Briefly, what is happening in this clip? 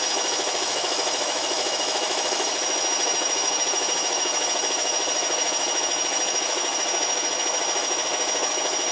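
Hotpoint Aquarius Extra washing machine spinning at high speed: a steady high whine over a rushing drone.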